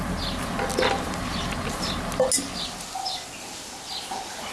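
A metal spoon clinks twice against the cookware as boiled carrots are lifted from the pot into an enamel bowl, the second knock louder and ringing briefly. A small bird chirps repeatedly with short falling notes.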